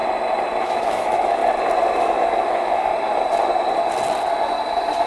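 Electric countertop grain mill grinding whole wheat berries into flour at its finest setting: the mill runs with a steady whirring grind and a thin, steady high whine over it.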